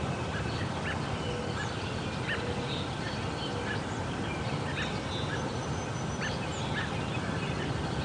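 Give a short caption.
Wild birds calling outdoors: many short chirps and whistled notes from several birds over a steady low background rumble.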